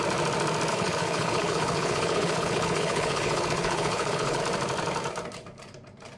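Usha sewing machine stitching at speed: a rapid, even clatter of the needle and mechanism, slowing and stopping about five and a half seconds in.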